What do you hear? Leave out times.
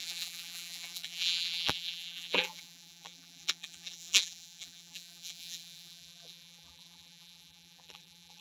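Fish head grilling on a wire grill over an open fire. First come scattered light clinks and knocks as the fish and grill are handled.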